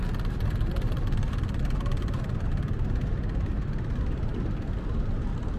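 Steady outdoor rumble of road traffic, buses and cars, with no single event standing out.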